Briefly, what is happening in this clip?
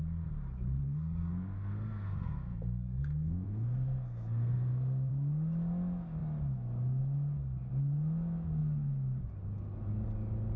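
Subaru BRZ's flat-four engine through an Invidia N1 cat-back exhaust, heard from inside the cabin, with the revs rising and falling several times as the throttle is worked.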